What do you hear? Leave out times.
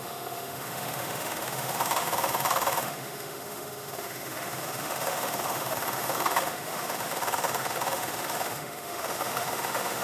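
Scroll saw running with its blade cutting through a wooden board. The sound swells and dips repeatedly as the wood is fed and turned against the blade.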